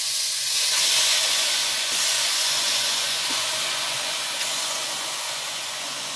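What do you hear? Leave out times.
Raw chicken pieces sizzling in a hot aluminium pressure-cooker pot on the stove.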